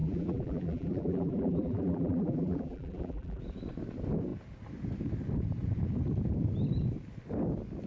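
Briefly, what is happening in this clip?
Wind buffeting the microphone of a camera carried on a moving bicycle.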